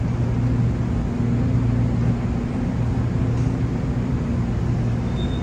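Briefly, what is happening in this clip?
Steady low hum of a Seoul Line 3 subway train standing at an underground platform with its doors closed.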